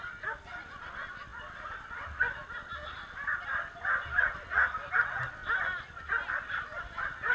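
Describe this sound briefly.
Many dogs barking at once in a dense, unbroken chorus of short overlapping barks, typical of excited flyball dogs.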